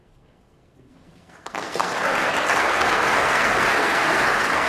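Audience applauding: after a quiet start, the clapping breaks out about one and a half seconds in, swells quickly and then holds loud and steady.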